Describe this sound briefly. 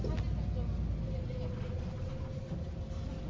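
City bus driving, heard from inside the passenger cabin.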